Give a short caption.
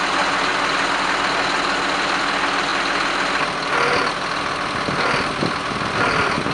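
Rumbling wind noise on the microphone.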